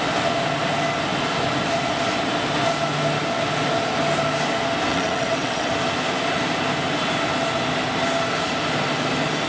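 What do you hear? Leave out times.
Four-head automatic abrasive belt grinding machine running steadily, its belts grinding flat metal strips carried through on the conveyor: a constant hum and whine over a dense grinding hiss.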